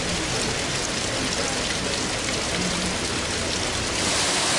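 Water spattering and trickling down a wet rock face, an even hiss with faint patter. A little over four seconds in, a much louder, steady rush of a mountain waterfall takes over.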